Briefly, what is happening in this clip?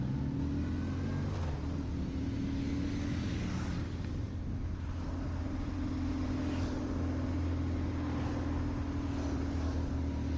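BMW R1150GS boxer twin engine running under way, its note rising and falling gently with the throttle.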